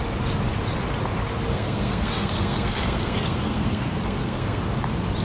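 Steady low outdoor rumble with a few faint, short high bird chirps, one cluster about one and a half to two and a half seconds in and single ones later.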